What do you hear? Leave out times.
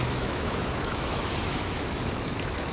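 Shallow surf washing over sand.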